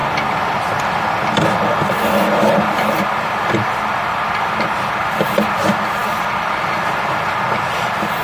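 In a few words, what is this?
sewer camera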